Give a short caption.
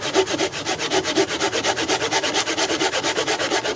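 Bahco folding saw cutting through a fallen log, in rapid, even back-and-forth strokes with the teeth rasping through the wood.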